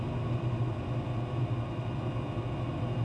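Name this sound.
pellet grill fan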